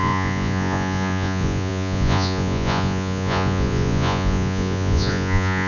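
Rooster crowing twice, once at the start and again near the end, each call about a second and a half long, over a steady low wind rumble. A few short clicking chirps fall between the crows, and there is a brief low thump near the end.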